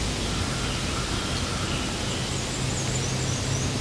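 Steady outdoor background noise with a low hum, and a few faint, short, high chirps around the middle.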